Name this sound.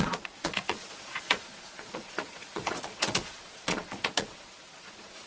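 rain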